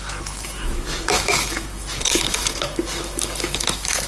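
Metal fork clicking and scraping in a plastic microwave-meal tray as mashed pie filling is scooped: a few sharp, scattered clicks, busiest in the middle.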